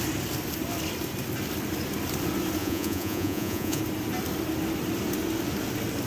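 Steady low mechanical rumble with a faint held hum and a few faint ticks.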